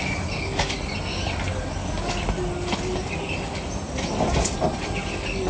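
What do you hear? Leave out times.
Outdoor ambience with birds chirping in short scattered calls and a few faint taps.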